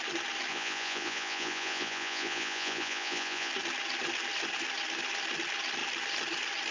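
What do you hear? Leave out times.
Homemade centrifugal-drive rocking car running: a small electric motor turning a plastic gear train with an off-centre weight, a steady whirring with rapid rattling ticks.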